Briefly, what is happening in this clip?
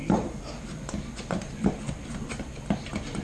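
Hands kneading sticky honey-and-powdered-sugar queen candy in a stainless steel mixing bowl, giving a series of irregular knocks and clicks.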